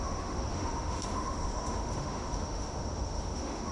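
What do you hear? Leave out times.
A steady, high-pitched insect trill over a low rumble.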